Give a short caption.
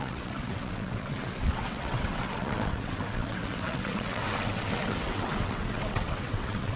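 Sea waves washing against shore rocks, with wind buffeting the microphone.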